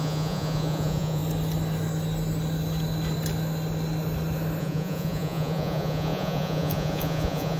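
Hot air rework gun blowing steadily over a phone board's chip, an even airy hiss over a low steady hum, heating the hard black underfill glue so it can be worked off. A few faint light ticks come from the tool working at the chip, around three and a half seconds in and near the end.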